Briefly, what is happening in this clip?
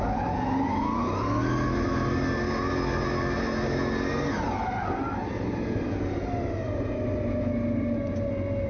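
Nissan S15 Silvia drift car's Porsche V8 engine heard from inside the cockpit, revving up and down repeatedly through a drift run.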